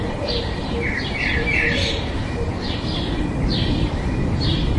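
Small songbirds chirping: short, quick falling chirps, about two a second, over a steady low background hiss.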